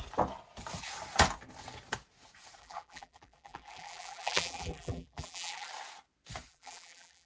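Manila file folder card being handled on a Fiskars paper trimmer: a string of separate taps and knocks as the card is moved and lined up against the trimmer's ruler, with a stretch of card sliding about halfway through.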